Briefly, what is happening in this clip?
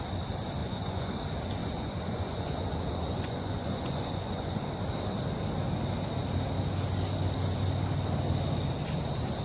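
Crickets trilling in one steady, continuous high-pitched tone.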